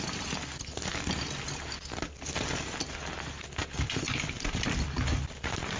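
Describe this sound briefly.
Blocks of white gym chalk breaking and crumbling in the hands: a dense run of crunchy crackles and soft powdery crumbling, with several sharper snaps as pieces break apart.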